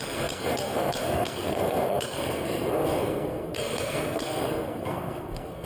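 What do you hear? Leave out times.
Paintball markers firing.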